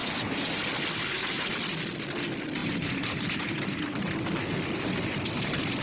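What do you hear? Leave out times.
Steady, loud rushing of water, as from a waterfall and river rapids.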